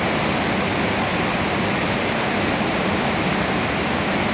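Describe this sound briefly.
Steady rain falling on leafy trees, an even hiss that holds at one level without let-up.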